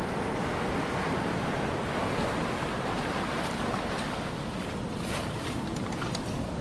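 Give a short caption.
Surf breaking and washing over a rocky shore, with wind buffeting the microphone.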